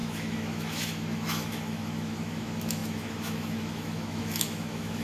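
A handful of light, sharp plastic clicks and taps as a replacement laptop keyboard is handled and fitted into the laptop's case, the sharpest a little before five seconds in, over a steady low hum.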